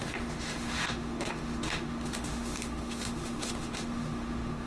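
Paper and sticker sheets being handled: light rustling and small ticks, with two sharper ticks about one and two seconds in and a quick run of small ticks after.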